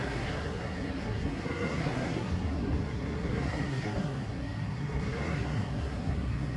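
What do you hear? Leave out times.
Double-stack container freight train passing close by: a steady, loud rumble of well cars rolling over the rails, with rapid clatter from the wheels.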